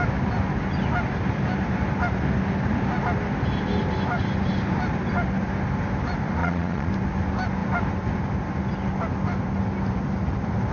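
Geese honking, many short calls scattered throughout, over a steady low rumble.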